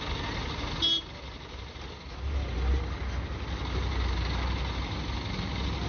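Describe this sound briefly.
Hydra mobile crane's diesel engine running steadily while it holds up the front of a loaded truck.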